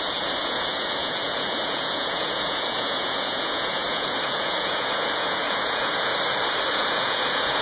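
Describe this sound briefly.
Waterfalls pouring over rock ledges into pools, a steady, even rush of falling water.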